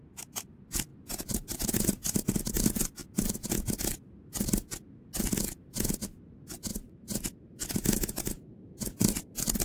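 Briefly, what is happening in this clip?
Typing on a computer keyboard.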